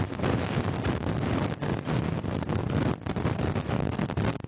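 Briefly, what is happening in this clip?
Close-miked hand-eating sounds: fingers squishing rice and chicken gizzard curry on a steel plate, with chewing, a dense, near-continuous crackle full of small clicks.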